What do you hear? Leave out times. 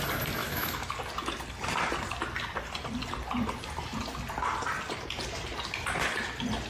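Bandog puppy eating raw chicken and watery food from a metal tub: irregular wet chewing and lapping, with frequent small clicks and knocks against the bowl.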